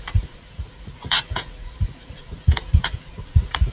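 Stylus tapping and scratching on a touchscreen as a word is handwritten: a scatter of faint, irregular clicks and soft taps.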